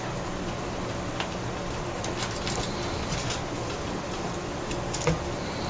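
Two pet ferrets scuffling and scampering on bathroom carpet: faint, irregular ticks and light pattering, about half a dozen scattered clicks over a low hiss.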